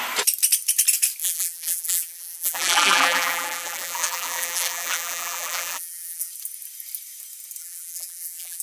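Pneumatic impact wrench running in two bursts about three seconds apart on the bolts of a Scania DC16 V8's flywheel housing, with light metallic clicking and rattling between them.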